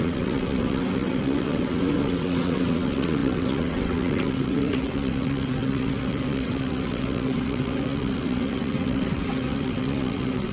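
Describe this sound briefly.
A steady mechanical hum from a running motor.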